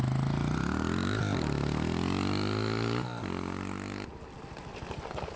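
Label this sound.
dirt bike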